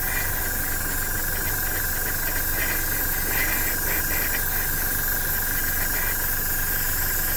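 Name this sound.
airbrush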